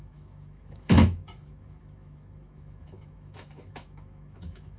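A single loud thump about a second in, followed by a few faint clicks, over a steady low hum.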